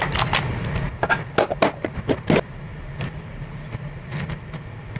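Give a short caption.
Stiff clear plastic being handled: a photocard holder and a plastic box crackling and clicking.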